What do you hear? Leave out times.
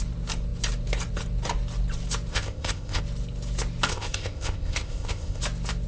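A deck of tarot cards being shuffled by hand.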